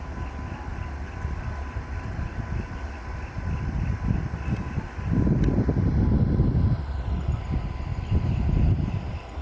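EMD GT18LA-2 diesel-electric locomotive approaching at the head of a passenger train: a low engine and rail rumble that grows louder about five and a half seconds in.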